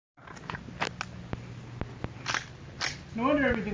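A handful of sharp, irregularly spaced clicks over a faint low hum, then a voice speaking indistinctly near the end.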